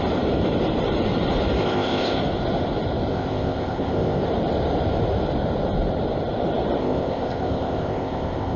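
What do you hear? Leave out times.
Heavy surf breaking and washing over coastal rock ledges: a steady rushing of waves, swelling briefly as bigger sets hit, with wind noise on the microphone.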